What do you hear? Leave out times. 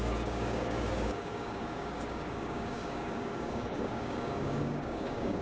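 Rubber-tyred Taipei Metro train running, heard from on board at the front.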